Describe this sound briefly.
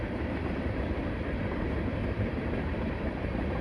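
Norfolk Southern manifest freight train rolling past, a string of tank cars and boxcars behind the locomotive, with a steady rumble of wheels on the track.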